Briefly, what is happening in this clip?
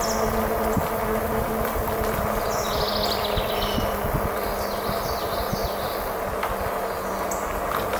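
Electric bike's motor whining steadily while riding, over a low rumble of wind and tyres, with short high chirping trills a few times.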